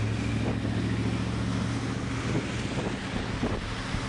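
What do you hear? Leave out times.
Cars and SUVs driving slowly through deep floodwater, their tyres pushing and splashing water in a steady rush.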